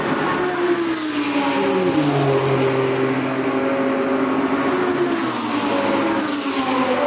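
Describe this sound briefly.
Several GT3 race cars accelerating hard away down a straight, engines overlapping. Each one climbs in pitch and drops at every upshift, a few times over.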